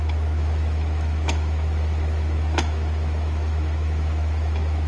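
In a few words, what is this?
hum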